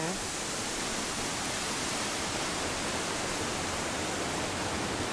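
Steady rush of falling water from a waterfall, an even continuous noise with no change.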